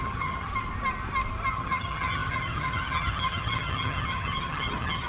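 A flock of birds calling overhead, many short calls overlapping in a continuous chatter, over a low background rumble.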